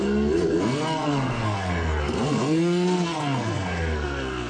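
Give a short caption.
A Yamaha dirt bike's engine revving up and down on a steep rocky slope, in several swells that each rise and fall in pitch.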